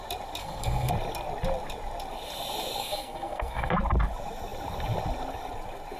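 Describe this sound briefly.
Scuba diver's regulator breathing, heard underwater.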